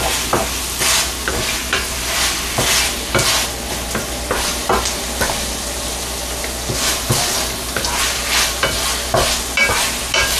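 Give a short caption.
Spatula stirring and scraping rice cakes in a frying pan of sizzling oil, with irregular clicks and scrapes against the pan.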